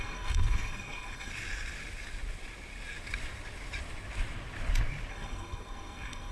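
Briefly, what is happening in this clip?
Touring skis hissing as they slide downhill through snow.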